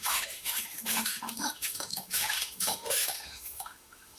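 German Shepherd eating chunks of wet dog food from a hand-held paper tray: faint, irregular wet chewing clicks that stop near the end.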